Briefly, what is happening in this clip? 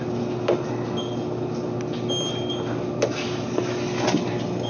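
Fingernail picking at the edge of a thick clear protective film on a car's rear quarter panel: a few faint clicks, with several short high squeaks, over a steady low hum.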